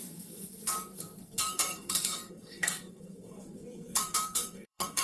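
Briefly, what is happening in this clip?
A spatula knocks and scrapes against the inside of a steel pressure cooker as a ridge gourd and chickpea curry is stirred, giving about a dozen short clinks, some ringing briefly.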